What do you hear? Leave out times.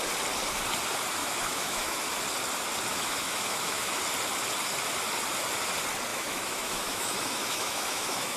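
Small mountain stream flowing steadily, an even, unbroken rush of water.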